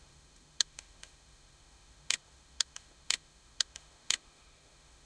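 Computer mouse clicking: three light clicks, then five sharper clicks evenly spaced about half a second apart.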